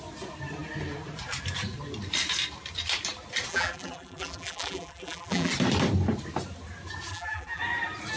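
Knocks and clatter of household things being shifted during cleaning, loudest in a clatter about five and a half seconds in. Near the end a rooster crows in the background in one drawn-out call.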